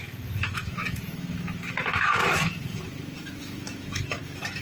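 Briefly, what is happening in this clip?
Scattered light metal clinks and taps of a nut, bolt and tools being handled as an LED headlight bracket is fitted to a bicycle's front mudguard mount.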